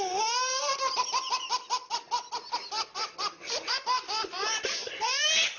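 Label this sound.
baby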